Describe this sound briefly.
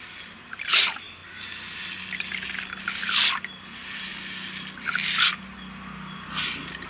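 Split lentils being washed by hand in water in a plastic bowl: splashing and swishing of water.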